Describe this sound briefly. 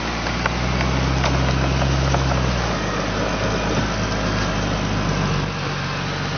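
Jeep Wrangler's engine running steadily at low revs.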